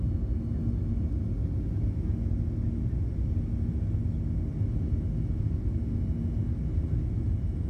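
Cabin noise of a jet airliner climbing just after takeoff: the turbofan engines at climb power give a loud, steady low rumble, with a faint steady hum for most of it.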